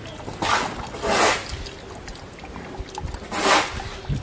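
Dye liquid wrung by hand out of a cloth-wrapped bundle of silk, pouring and splashing onto a woven bamboo basket in two bursts, about a second in and again near four seconds.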